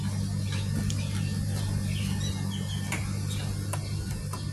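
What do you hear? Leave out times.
Steady low machine hum with scattered light clicks and taps.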